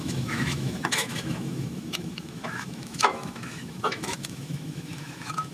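Metal spatula clicking and scraping on a flat-top griddle, about six sharp knocks spread out, the loudest about three seconds in, over the steady sizzle of cheeseburger patties cooking.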